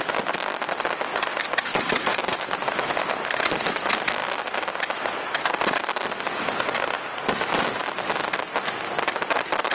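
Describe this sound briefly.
Daytime fireworks barrage: a dense, continuous rattle of firecracker bangs and crackling aerial bursts.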